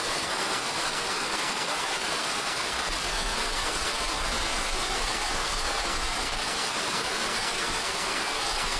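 Steady rush of a monsoon stream and waterfall, an even hiss of fast-flowing water. A deep rumble joins about two and a half seconds in and comes and goes.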